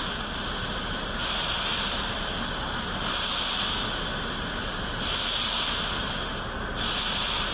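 Short hissing sprays in an engine bay being cleaned, five bursts about two seconds apart, over a steady hiss.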